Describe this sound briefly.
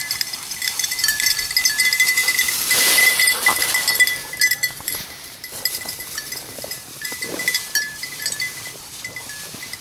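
A hunting dog's collar bell jingling on and off as the dog works through the brush, with brush rustling and swishing throughout.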